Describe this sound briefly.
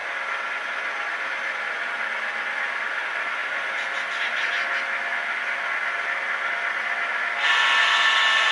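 Sound-equipped model diesel locomotive pulling an empty coal train.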